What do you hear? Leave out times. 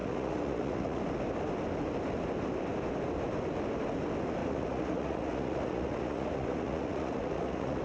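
Tecnam P92 light aircraft's engine and propeller droning steadily in flight, with no change in power.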